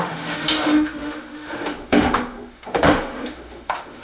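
Knocks and bumps of a Bambu Lab P1P 3D printer's case being tipped over onto its side on a wooden bench, the loudest two about two and three seconds in.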